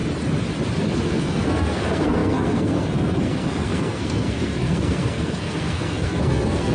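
Thunderstorm downpour: heavy rain with a steady low rumble.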